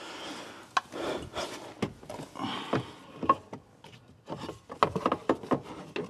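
Cardboard rustling and scraping in the dash opening, with light clicks and knocks as the Haltech Elite 2500 ECU's plastic case is pressed against the cardboard template and shifted around for a test fit.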